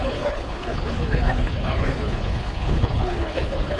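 Outdoor chatter of several people talking at once, faint and overlapping, over a steady low rumble.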